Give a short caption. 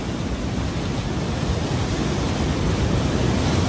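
Whitewater river rapids rushing over boulders: a steady roar of water that grows gradually louder.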